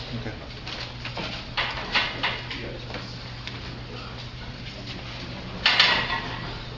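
Metal clanks and rattles of a loaded barbell in a steel power rack as a bench press is set up, with scattered light knocks and one loud sharp clank about five and a half seconds in, as the bar comes off the hooks.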